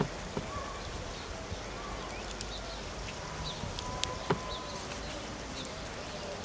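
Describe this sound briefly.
Soft taps and rustles of thin lavash flatbread being folded and pressed on a wooden board, with a few sharp clicks.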